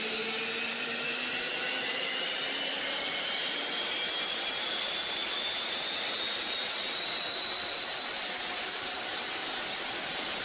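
Ford Shelby GT500's supercharged V8 at full throttle on a chassis dynamometer, its pitch climbing steadily through one long pull, over a loud rushing noise from the tyres spinning on the rollers. Near the end the steady climb gives way to a rougher noise as the car comes off the rollers.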